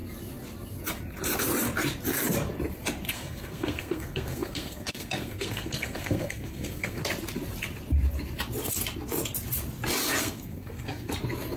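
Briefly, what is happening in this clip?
Noodles being slurped with chopsticks.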